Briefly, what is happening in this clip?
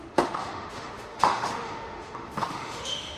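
Tennis balls struck by rackets in a large indoor tennis hall.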